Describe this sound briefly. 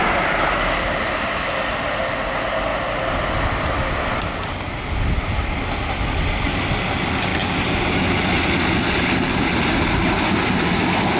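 Trains passing through a station one after another in edited clips, with a steady rush of wheel and rail noise that swells and fades.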